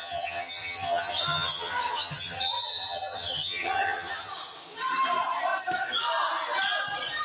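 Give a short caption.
A basketball bouncing on a hardwood-style court during play, with players and spectators talking and shouting, echoing in a large hall.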